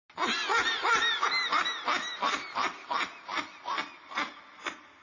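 A person laughing: a long run of short pitched "ha" pulses, about three a second, that slows and fades out, starting abruptly after a moment of dead silence.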